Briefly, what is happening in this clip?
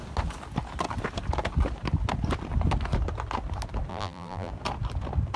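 Mule hooves clip-clopping on a rocky dirt trail, irregular knocks and scuffs as a mule train walks past and on ahead.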